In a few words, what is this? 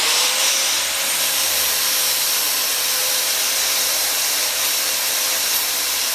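angle grinder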